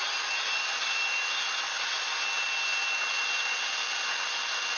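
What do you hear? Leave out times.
Cordless screwdriver spinning an engine valve against its seat in a 139QMB moped cylinder head to lap it in: a steady grinding hiss with a thin motor whine.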